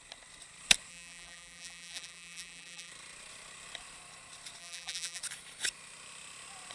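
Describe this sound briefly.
Motorcycle engine running faintly at low speed on a rough dirt track, with sharp knocks and rattles.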